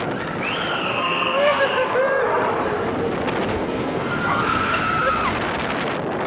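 Riders screaming on a moving ride over loud rushing wind noise, in two long spells of screams.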